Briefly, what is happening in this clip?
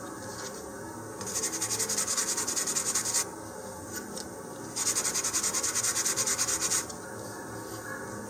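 150-grit sandpaper on a sanding tee rubbed briskly back and forth over a small balsa wood fin, smoothing its surface with the grain. It comes in four bouts of quick strokes with short pauses between them.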